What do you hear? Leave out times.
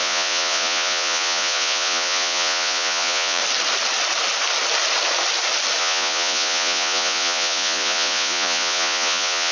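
Garden waterfall: water falling in a thin curtain off a rock ledge and splashing onto rocks and the pool below, a steady, even rush with little deep rumble.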